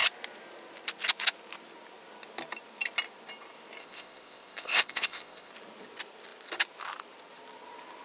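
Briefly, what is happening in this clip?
Metal shovel blade scraping and striking the hard court surface as it pries up caked dirt and grass, in short, irregular strokes with brief pauses between them.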